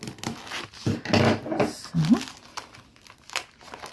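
A clear plastic packaging bag of papercraft supplies crinkling as it is handled and cut open with scissors, in irregular rustles with the loudest about one and a half seconds in.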